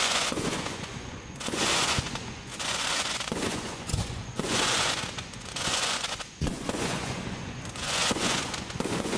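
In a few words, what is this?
fireworks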